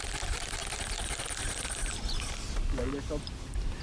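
Wind rumbling on the microphone, with fine rapid ticking from a baitcasting reel being wound in during the first couple of seconds. A faint voice comes in briefly about three seconds in.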